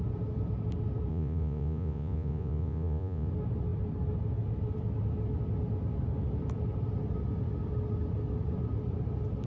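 Airliner cabin noise in flight: a loud, steady rumble of engines and airflow with a steady hum running through it.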